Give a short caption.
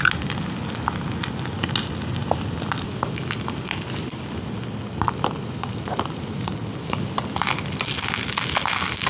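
Diced hash frying in oil in a small camp frying pan.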